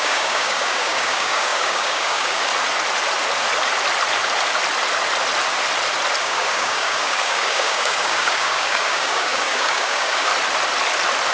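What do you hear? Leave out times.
River water running steadily in a continuous, even noise, with no bird calls standing out.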